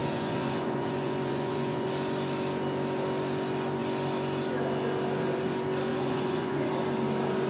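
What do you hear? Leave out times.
Large-format flatbed inkjet printer running, its print-head carriage shuttling back and forth over the cards.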